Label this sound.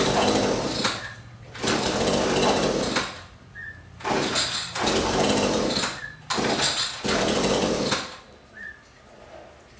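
string trimmer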